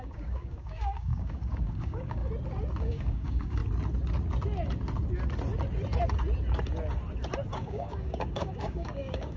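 Horses' hooves clip-clopping on asphalt as several mounted police horses walk by, the hoofbeats growing more frequent in the second half. Under them runs a steady low rumble of wind and rolling-bike noise on the microphone.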